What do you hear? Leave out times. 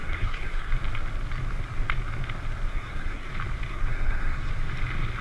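Wind buffeting a GoPro's microphone while a mountain bike rolls fast over a gravel track: a steady low rumble with the hiss of tyres on gravel on top.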